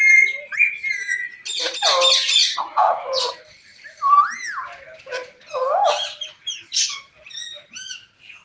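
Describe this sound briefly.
Alexandrine parakeet calling in an irregular run of chirps, squawks and whistled glides that rise and fall, with short pauses between.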